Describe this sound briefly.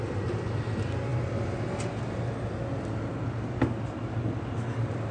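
A steady low mechanical hum, with a few sharp knocks and clicks.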